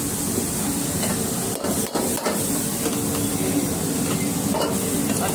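Oil sizzling in a steel wok on a gas burner, with a steel ladle stirring and clinking against the wok and the steel sauce bowls several times.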